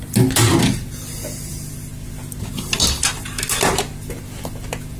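Small tools being handled and set down on a workbench: sharp clicks and knocks about half a second in and again around three and four seconds in, over a steady low hum.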